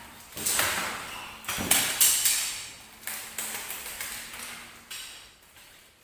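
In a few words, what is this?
shadow puppets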